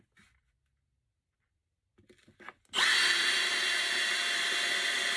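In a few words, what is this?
cordless drill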